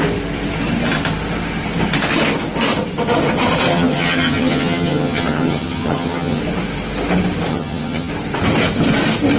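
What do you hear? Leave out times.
SANY SY215C crawler excavator's diesel engine running steadily as its bucket drags a wrecked car body.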